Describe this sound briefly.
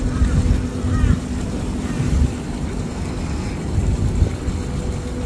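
Wind buffeting the microphone in uneven gusts over a steady low hum.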